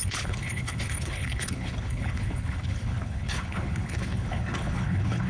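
Footsteps on a concrete sidewalk with scattered light clicks and metallic jingling, over a low steady rumble. A low engine hum comes in near the end.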